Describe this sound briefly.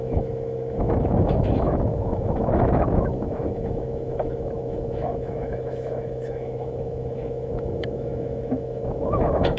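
A boat's engine runs with a steady hum under a constant low rush, while indistinct voices and occasional knocks come from the deck.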